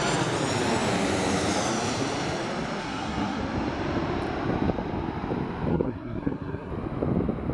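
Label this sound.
airliner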